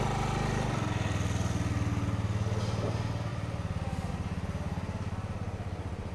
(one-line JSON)
{"title": "菜園海洋牧場遊客中心, Magong City - In front of the pier", "date": "2014-10-23 10:34:00", "description": "In the dock, Birds singing, Wind\nZoom H6+Rode NT4", "latitude": "23.55", "longitude": "119.60", "altitude": "4", "timezone": "Asia/Taipei"}